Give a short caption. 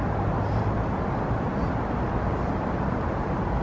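Steady low rumble of background noise with no distinct events.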